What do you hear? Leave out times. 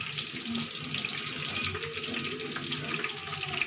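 Breaded chicken pieces deep-frying in hot oil: a steady sizzle with fine crackles throughout.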